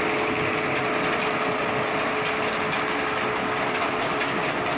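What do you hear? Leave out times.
OO gauge model trains running on the layout: a steady electric motor hum with light clicking of wheels over rail joints.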